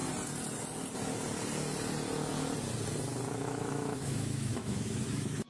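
Loud storm noise of strong wind and heavy rain buffeting the microphone, with a low rumble underneath; it cuts off suddenly near the end.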